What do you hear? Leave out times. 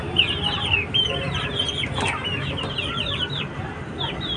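Young Aseel chickens peeping.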